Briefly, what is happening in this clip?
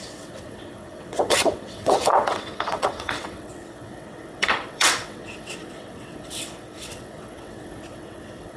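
Sheets of paper calendar rustling and sliding on a wooden table as they are picked up, sorted and laid into a wooden hanger: short irregular swishes with light taps between.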